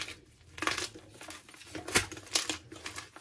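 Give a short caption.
Reformed gym chalk blocks being squeezed and crumbled by hand: a dense, irregular crunching and crackling of breaking chalk and falling powder, with louder cracks here and there.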